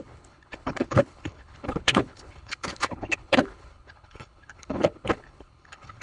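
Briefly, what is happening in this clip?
Unispotter stud welder tacking pull studs onto a dented steel body panel.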